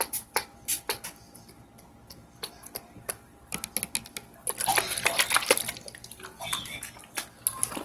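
Trigger spray bottle of water pumped in runs of quick squirts, each a short hiss, with pauses between the runs.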